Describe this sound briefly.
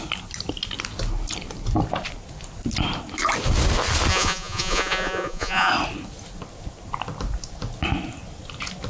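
Close-miked eating sounds: chewing and wet mouth clicks and smacks of fufu with palm-nut soup.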